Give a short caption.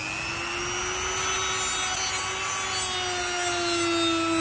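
A small handheld power tool's motor whining as it works the model's metal, its pitch dipping and wavering under load.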